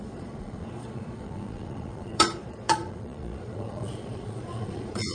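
Two sharp clinks of a metal spoon striking the aluminium cooking pot, about half a second apart, while cooked chana dal is spread over a layer of rice; a brief scrape follows near the end.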